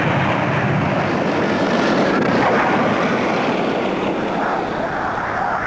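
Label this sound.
jet aircraft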